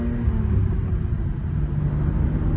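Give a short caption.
Classic Datsun Z car's inline-six engine pulling the car along, heard from the driver's seat.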